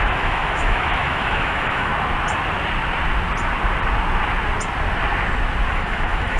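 Five short, high, thin bird call notes, spaced a second or two apart, over a steady outdoor hiss with a low rumble.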